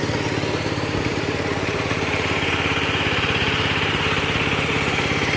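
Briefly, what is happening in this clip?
Engine of a two-wheel walking tractor (power tiller) running steadily while it tills a flooded paddy field.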